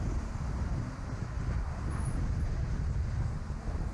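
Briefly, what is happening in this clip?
Taxi driving slowly along a city street: a steady low rumble of road and engine noise, with wind on the microphone.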